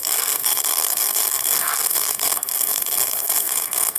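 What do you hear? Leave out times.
MIG welding arc from a Mig250e welder in smart (automatic) mode, crackling steadily as it lays a bead.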